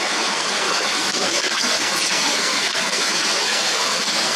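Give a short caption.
Steady outdoor hiss.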